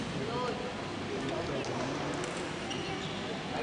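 Indistinct distant voices over the steady background noise of an indoor sports hall, with a few faint clicks.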